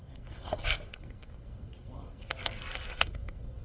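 Wind rumbling on the microphone, with a short rush of noise about a second in as a baitcasting rod is cast. A few sharp clicks follow from handling the baitcasting reel, and a faint voice calls in the distance.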